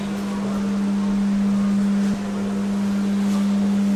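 A steady low-pitched hum on one tone, briefly dipping a little past halfway and then carrying on.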